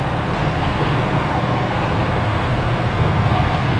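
A steady low hum under a constant hiss of background noise, with no distinct events.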